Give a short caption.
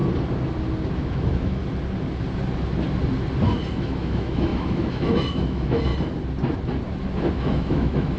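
JR Central 311 series electric train running, heard from inside the carriage: a steady rumble with wheels clicking over rail joints.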